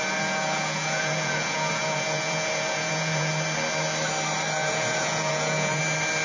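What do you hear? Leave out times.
Desktop CNC router's spindle running steadily while its bit mills traces into a copper-clad PCB blank.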